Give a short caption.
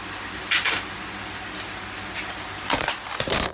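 Irregular clicks, taps and crinkles of a plastic DVD case and its wrapping being handled and opened, over a steady low hum.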